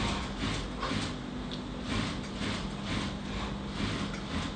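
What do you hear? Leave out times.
Garment workshop machinery: a steady hum with a thin high whine, broken by irregular sharp clicks and a few short noisy bursts.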